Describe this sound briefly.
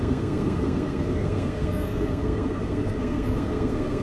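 Moving passenger train heard from its open coach doorway: a steady running noise of the coach on the track.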